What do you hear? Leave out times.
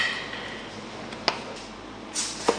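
Kitchen work sounds: scattered sharp clicks and knocks.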